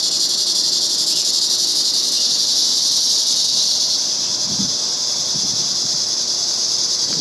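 Insects droning outdoors: a steady high-pitched buzz that swells a little in the middle and eases off about four seconds in.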